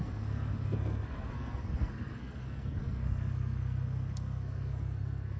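Low, steady rumble of a motor boat's engine running on the river, mixed with wind buffeting the microphone.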